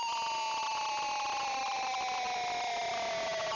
Sound effects > Natural elements and explosions
Extremely Loud Noise 3
Loud, Edited, Firework